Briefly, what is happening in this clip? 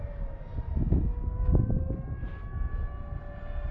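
Freewing Stinger 90's 90 mm electric ducted fan whining in flight.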